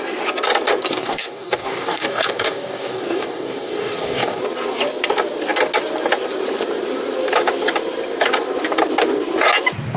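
Wooden boards knocking and clattering as long pine planks are handled and laid in place, a scattering of sharp knocks at uneven intervals over a steady faint hum.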